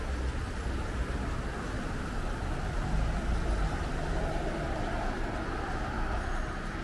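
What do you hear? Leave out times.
Steady city road traffic: passing cars with a low engine rumble and tyre noise.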